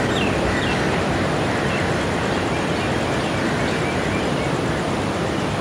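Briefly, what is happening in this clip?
Night outdoor ambience.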